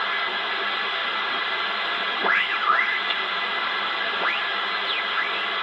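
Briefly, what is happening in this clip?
Shortwave transceiver receiver hiss from a Siltronix Comanche 1011D as its main tuning dial is turned.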